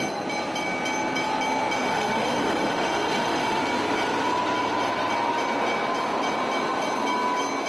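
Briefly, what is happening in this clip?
V/Line N-class locomotive's EMD 12-cylinder two-stroke diesel running as it hauls passenger carriages past and over a level crossing, with wheel and rail noise. The crossing's warning bells ring steadily throughout.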